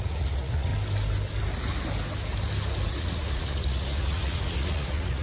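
Seaside ambience: a steady low rumble of wind on the microphone over waves washing against the shore rocks.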